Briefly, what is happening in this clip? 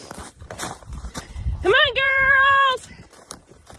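Footsteps crunching on snow-crusted pasture at a steady walking pace.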